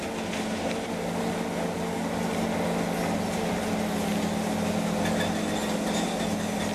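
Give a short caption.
Heavy construction machinery running at a demolition site: a steady diesel engine drone with frequent short metallic clanks and knocks over it.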